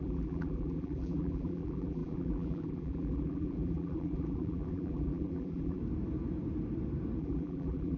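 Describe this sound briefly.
Cabin noise inside a Boeing 737-800 taxiing after landing: a steady low rumble from its CFM56-7B engines at taxi power and the airframe rolling, heard from a window seat over the wing, with a faint steady whine above it.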